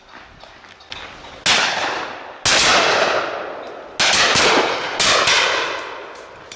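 Shotguns firing at driven game birds: about eight sharp shots from guns along the line. Some are close and loud and some farther off, several coming in quick succession in the middle, each trailing off in a long echo.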